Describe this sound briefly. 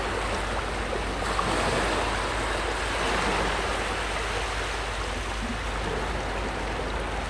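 Small waves lapping steadily at the water's edge, with wind on the microphone.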